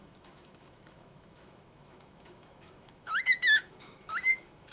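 Pet parrot calling: two short whistled calls, each sliding up in pitch, about three and a half and four and a half seconds in, with faint clicks around them.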